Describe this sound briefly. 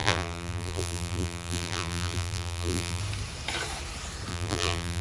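A metal spatula stirring chunks of sweet potato in a metal pot: scattered scrapes and light knocks over a low steady hum.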